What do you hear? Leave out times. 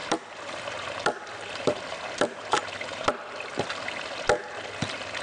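Condor Hudson Bay large survival knife, a heavy 8.5-inch high-carbon steel blade, chopping into a log.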